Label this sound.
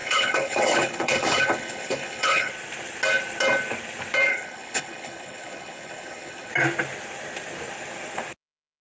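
metal utensil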